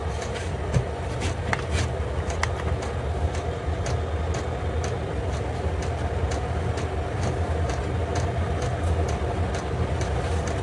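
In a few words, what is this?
diesel heater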